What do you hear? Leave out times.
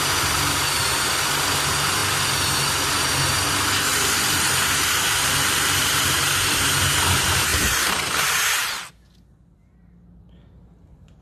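Cordless drill boring a spade bit through a wooden 2x4: a short burst, a brief pause.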